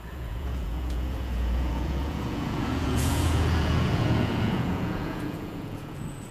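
A heavy vehicle passing by, a low engine rumble that swells and then fades, with a short air-brake hiss about two and a half seconds in.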